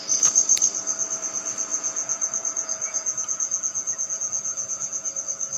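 Insect trilling, most likely a cricket: a steady, rapid, evenly pulsed high-pitched chirp.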